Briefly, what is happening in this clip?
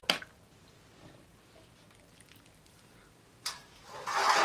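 Kitchen utensil sounds: a metal spoon clinking and scraping as cooked mushroom stew is pushed out of a glass bowl into a metal cooking pot.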